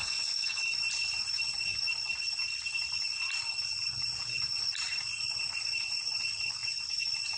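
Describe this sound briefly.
Insects droning steadily, one high-pitched unchanging tone with fainter higher overtones, with scattered faint clicks.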